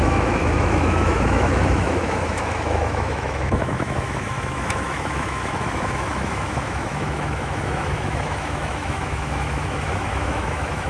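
Kawasaki utility vehicle's engine running steadily as it drives along a gravel road, with a constant rush of tyre and road noise.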